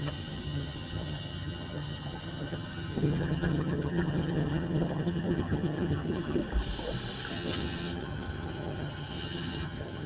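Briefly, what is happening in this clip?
Scuba diver breathing through a regulator underwater.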